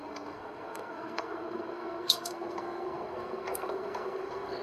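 Electric motor of a 2019 RadMini Step Thru e-bike whining under pedal assist 5 on an uphill, its steady tone slowly rising in pitch as the bike speeds up. There is one sharp click a little over two seconds in.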